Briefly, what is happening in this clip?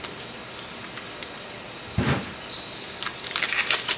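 Small clear plastic parts bag crinkling and rustling as it is handled.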